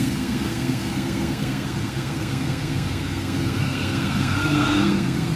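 A steady low mechanical rumble, as of a running motor or engine, with no clear start or stop.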